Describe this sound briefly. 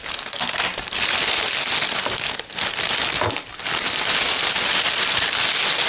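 Clear plastic packaging bag crinkling and rustling in irregular bursts as it is handled and pulled off a black metal wire paper towel holder.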